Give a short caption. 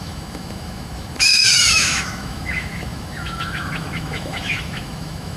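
Oriole calling.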